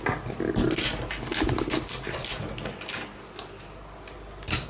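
Small plastic Lego bricks clicking as they are handled, knocked against a wooden table and pressed together. There is a run of light clicks over the first three seconds and one louder click near the end.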